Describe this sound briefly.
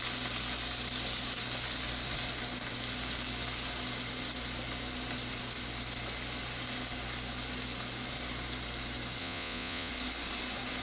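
Sliced beef, peppers and onion sizzling in a frying pan with a steady hiss, while a plastic spatula stirs and turns them with frequent small scrapes and clicks against the pan.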